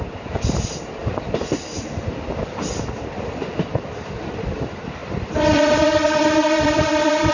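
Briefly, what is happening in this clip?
Inside a KiHa 40 diesel railcar running along the line: steady engine and wheel noise with regular rail-joint clicks.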